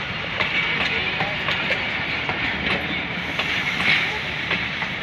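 Pakistan Railways passenger coaches rolling past close by: a steady rush of wheel and rail noise with repeated sharp wheel clicks. The sharpest click comes about four seconds in.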